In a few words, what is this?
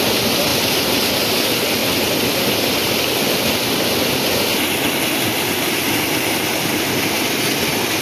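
waterfall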